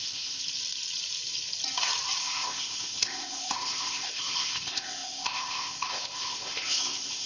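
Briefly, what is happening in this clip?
Onions frying in oil in a pan, being lightly browned: a steady sizzle with a spoon stirring and knocking against the pan in short clusters.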